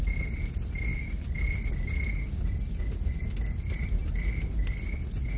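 Background ambience with a cricket-like chirp repeating about twice a second over a low rumble and faint crackling.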